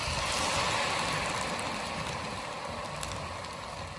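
Battered potato pinwheel samosas deep-frying in hot oil in a frying pan: a loud sizzle with small pops and crackles. It swells as another pinwheel is lowered into the oil at the start, then slowly dies down.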